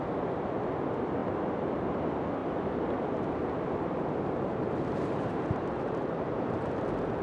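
Light rain falling over a forested mountain valley: a steady, even rushing hiss with no distinct events.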